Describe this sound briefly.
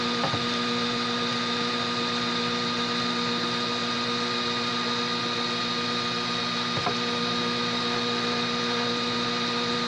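Homemade 3D printer running mid-print: a steady hum made of several steady tones.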